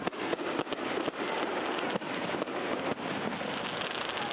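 Aerial firework shells bursting overhead: an irregular rapid series of sharp bangs over a continuous dense crackle from the burning stars.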